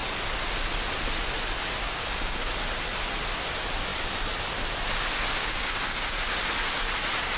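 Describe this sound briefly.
Steady rush of running water, growing louder.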